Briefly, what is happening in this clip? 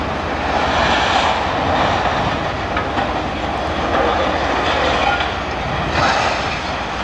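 Liebherr scrap-handling machines working a scrap metal pile: diesel engines running.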